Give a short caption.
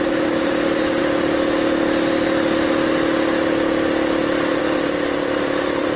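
Motorcycle engine running at road speed while riding.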